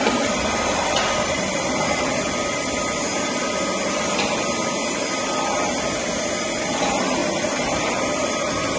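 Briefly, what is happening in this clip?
Homemade robot vacuum cleaner running: its suction fan and small wheel motors whir steadily, with a constant hum, as it drives across a tiled floor.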